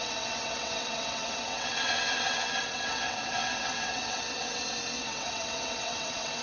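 Laguna 14|12 bandsaw running with its blade cutting through a wooden board, hogging out the waste between dovetail pins. It makes a steady machine whine whose tone changes about one and a half seconds in.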